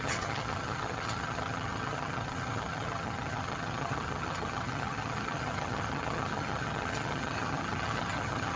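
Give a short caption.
Kubota combine harvester's diesel engine idling steadily, with a few light metallic clicks over it.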